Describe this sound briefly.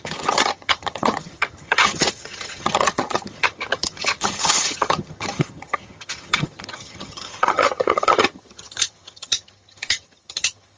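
Rolls of tape being set down and shuffled against one another in a plywood storage box.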